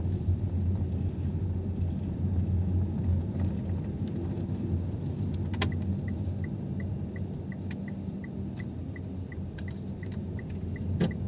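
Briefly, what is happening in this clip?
Car cabin noise from a slowly moving car: a steady low engine and road rumble.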